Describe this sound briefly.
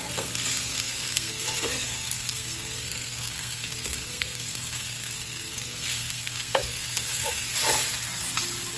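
Chicken drumsticks sizzling steadily on a hot ridged stovetop grill pan.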